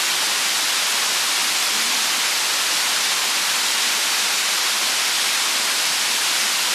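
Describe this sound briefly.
Steady rushing of a mountain stream, an even hiss that holds one level throughout.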